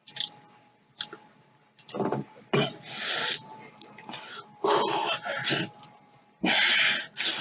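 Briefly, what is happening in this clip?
A man breathing hard in a run of short, noisy breaths after a full spoonful of ghost pepper hot sauce, reacting to its burning heat.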